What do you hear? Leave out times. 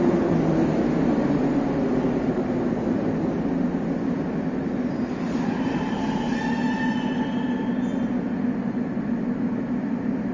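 81-717-type metro train pulling into the platform: a loud rolling rumble, with the traction motors' whine falling in pitch as it slows.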